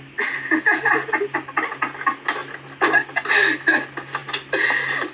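Schoolchildren snickering and giggling in short, quick bursts, over a steady low hum.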